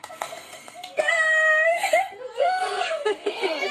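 A girl laughing and a young child whining, with one long high held cry about a second in.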